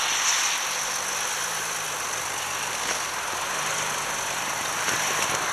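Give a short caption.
Audi A6 Allroad's 3.0 TDI V6 diesel pulling slowly through deep snow: a faint low engine note under a steady high hiss.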